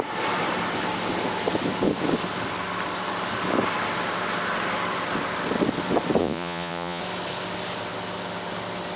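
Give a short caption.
Compressed-air paint spray gun hissing steadily as it atomizes paint, over a steady mechanical hum, with a few short clicks.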